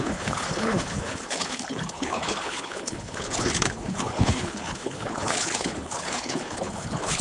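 Wind buffeting the microphone over the rush and lapping of river water around a floating boat.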